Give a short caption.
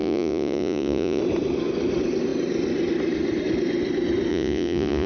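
Radio-controlled Axial rock crawler's electric motor and geared drivetrain running steadily as it crawls over rock, with a few light knocks.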